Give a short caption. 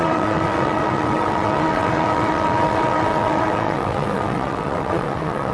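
Porsche race car engine at full throttle, heard from on board.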